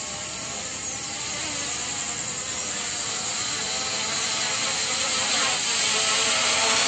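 P18 Pro drone's brushless motors and propellers whirring as it descends, growing steadily louder as it comes down.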